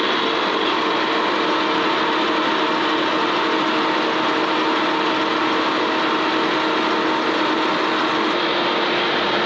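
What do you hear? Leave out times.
Lucas horizontal boring mill running under spindle feed, a 1-inch end mill cutting into thick steel plate: a steady machine drone with several constant tones.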